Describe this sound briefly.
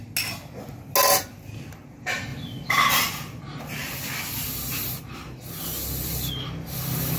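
Baby monkey making faint, short high squeaks.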